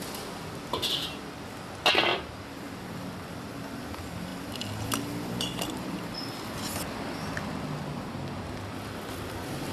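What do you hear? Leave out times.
Metal utensils clanking and clinking against cookware or dishes at a pad thai street stall.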